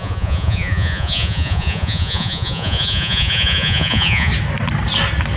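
Small songbirds chirping: short high chirps and quick downward-sliding calls come in rapid runs, thickest in the middle, over a steady low rumble. A couple of sharp clicks come about four and a half seconds in.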